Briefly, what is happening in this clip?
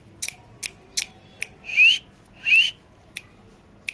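Rose-ringed parakeet giving two short rising squawky calls.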